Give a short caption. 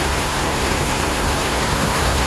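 Fountain jets splashing back into a pool: a steady rush of falling water.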